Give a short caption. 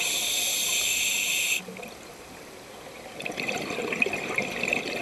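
Scuba diver breathing underwater through a regulator.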